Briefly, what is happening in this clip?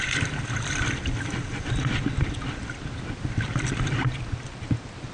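Water splashing and sloshing as a landed salmon thrashes in the river shallows and is handled at the bank.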